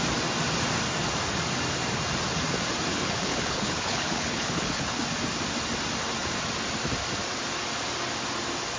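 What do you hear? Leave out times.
D&S Quicksilver touch-free car wash machine spraying a car: a steady hiss of water jets over the hum of its pumps.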